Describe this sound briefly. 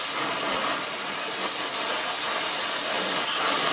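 Gas torch flame hissing steadily while brazing a crack in a cast-iron exhaust manifold with brass rod.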